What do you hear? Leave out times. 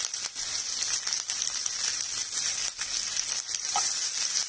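Hot oil sizzling in a nonstick kadai as a tempering fries, with mustard seeds popping as many small crackles.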